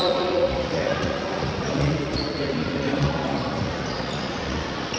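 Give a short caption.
Dodgeball game in a large echoing sports hall: players and spectators shouting and calling over each other, with the thuds of balls bouncing and hitting several times.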